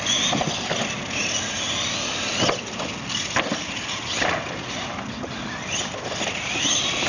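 Electric R/C monster trucks racing on concrete: their motors whine, gliding up and down in pitch as they accelerate and let off, with several sharp clacks as they hit and land off the wooden ramps.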